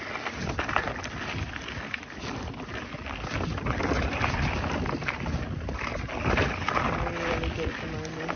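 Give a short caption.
Mountain bike ridden fast down a dirt singletrack: wind buffeting the microphone over the rumble of tyres on dirt, with rattles and knocks from the bike over bumps.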